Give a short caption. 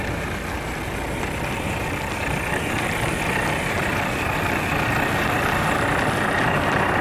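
7mm-scale model mixed goods train, hauled by an LMS Class 8F locomotive, rolling along the track.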